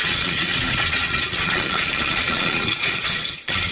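Loud, harsh, steady noise with a few faint steady tones running through it, dipping briefly near the end: a heavily distorted audio effect.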